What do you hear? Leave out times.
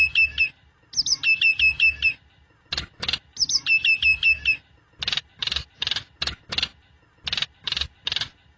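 Great myna (jalak nias) calling: a long run of short, harsh, stuttering phrases of quick repeated notes.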